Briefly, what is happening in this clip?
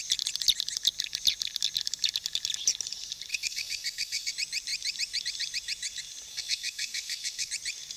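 Swiftlet call recording used as a lure to draw swiftlets into a nesting house.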